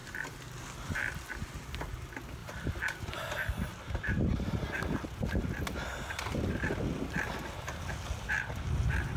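A three-wheeled bike being pedaled, giving a short, repeated squeak about once half a second in time with the pedal strokes. Under it is a low wind rumble on the microphone, with a few knocks and a louder rumble in the middle.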